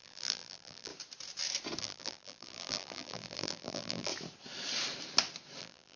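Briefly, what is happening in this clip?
Large cardboard box handled and turned round on a table: irregular rustling and scraping of cardboard.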